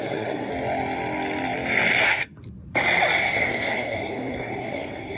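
Custom unstable lightsaber sound font played through a Crystal Focus 8 saber board's speaker in the hilt: a fluctuating, whining hum. About one and a half seconds in it swells loud, cuts out almost completely for a split second, then comes back loud and settles into the hum again.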